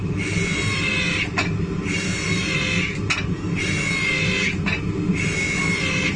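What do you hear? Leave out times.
Electric log splitter converted to a forging press: its motor and hydraulic pump run with a steady low hum throughout.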